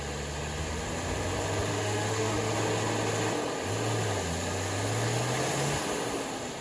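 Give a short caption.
Off-road 4x4 engines revving and labouring through muddy ruts, the pitch rising and falling again and again with the throttle.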